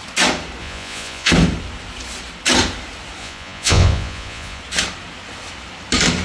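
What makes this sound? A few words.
shovel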